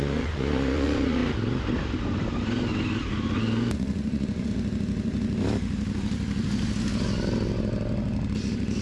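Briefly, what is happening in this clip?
CFMoto 450MT's parallel-twin engine running under way on an off-road trail, its note rising and falling with the throttle.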